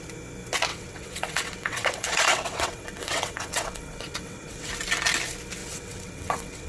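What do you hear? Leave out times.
Plastic wrap and a plastic bag crinkling and rustling as frozen Korean fish cakes are handled and sorted into portions, in scattered short bursts.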